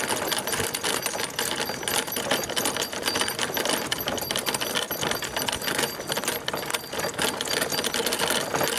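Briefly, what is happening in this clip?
Single-dog Sacco cart rattling steadily as it rolls along a dirt trail, a dense, fast clatter from its metal frame and wheels.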